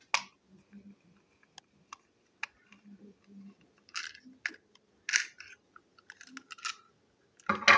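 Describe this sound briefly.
Scattered clicks and knocks of a small plastic toy train wagon being handled and pried apart.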